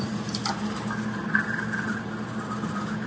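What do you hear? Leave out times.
Toothbrush scrubbing teeth.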